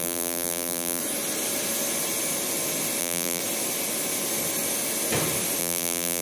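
Steady hiss and hum of a CNC machining centre running in the machine shop, milling an aluminium part, with a single click about five seconds in.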